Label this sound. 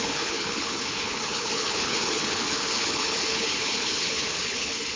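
steam locomotive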